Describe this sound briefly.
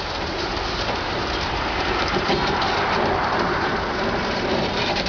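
A high-reach demolition excavator's jaws breaking up the top of a concrete wall, with broken rubble and dust falling down the wall in a steady hiss scattered with small knocks.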